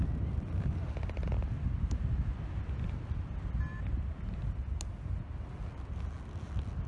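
Wind buffeting the microphone in flight: a steady low rumble, with a couple of faint clicks and a brief faint beep about halfway through.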